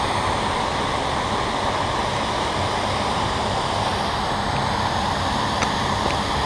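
Steady wind noise on the microphone, with a few faint clicks, one just after the start and several near the end.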